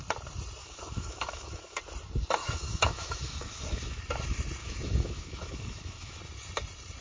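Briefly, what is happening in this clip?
Food sizzling in a pan while it is stirred.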